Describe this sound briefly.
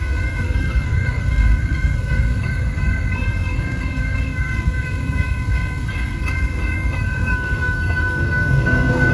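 Railroad grade-crossing warning bell ringing with rapid repeated strikes over the low rumble of a passing freight train.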